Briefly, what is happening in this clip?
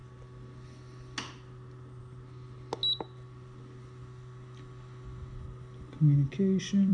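A few sharp clicks.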